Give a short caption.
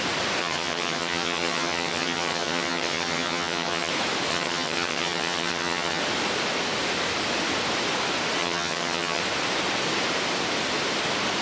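Steady, loud rush of a waterfall: falling water as an even, unbroken noise.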